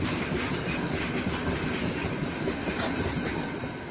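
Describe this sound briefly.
Heavy freight train of open gondola wagons rolling past close by as it picks up speed.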